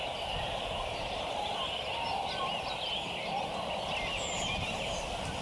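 A dense, steady chorus of distant animal calls: a busy low bubbling din with many short high chirps over it.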